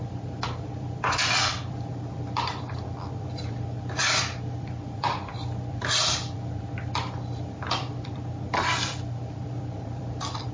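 A flat blade scraping finely chopped broccoli across a plastic cutting board and into a glass measuring cup: about seven short, faint scrapes a second or two apart.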